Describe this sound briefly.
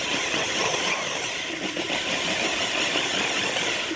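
Small electric drill running under load, its bit cutting through an aluminium heatsink plate, with a motor whine that wavers in pitch.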